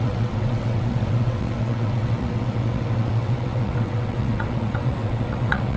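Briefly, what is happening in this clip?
Steady low machine hum, like a fan.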